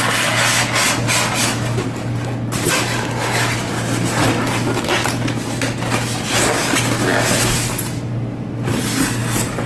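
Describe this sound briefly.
Cardboard box being opened and handled: flaps bent back and cardboard and packing rubbing and scraping.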